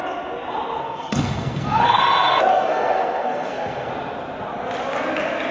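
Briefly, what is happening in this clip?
Volleyball match play: the ball is struck and bounced on the court floor several times, sharp thuds ringing in a large hall, among players' shouts and calls.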